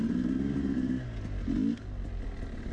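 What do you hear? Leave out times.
Sherco 300 SE Factory two-stroke enduro motorcycle engine revving up and dropping back again and again as the bike is ridden, the throttle opened and closed in short bursts.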